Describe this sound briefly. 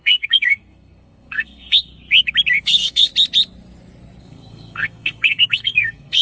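Red-whiskered bulbul singing: a run of short, bright, quick-note phrases, coming in groups with brief pauses between them.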